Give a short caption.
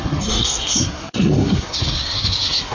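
Blue tits calling: repeated high chirps and short rapid trills. Gusts of wind buffet the microphone a few times.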